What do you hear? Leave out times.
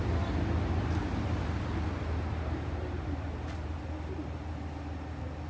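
Outdoor station-platform ambience: a steady low rumble with faint voices in the background.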